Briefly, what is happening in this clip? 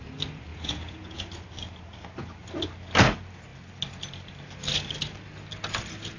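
Keys and a car door being handled: faint scattered clicks and rattles.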